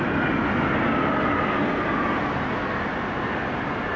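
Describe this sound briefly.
Airplane engines passing close by.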